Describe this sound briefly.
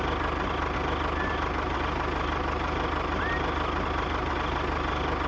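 A tractor engine running steadily at low revs, with an even, regular beat. A few short, high chirps sound over it.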